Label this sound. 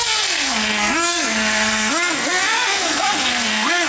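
nitro RC engine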